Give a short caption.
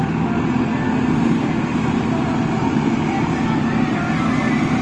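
JCB 3DX backhoe loader's diesel engine running steadily while the backhoe arm digs, lifts and swings a bucket of soil.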